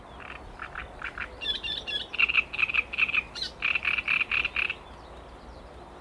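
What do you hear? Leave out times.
Great reed warbler singing.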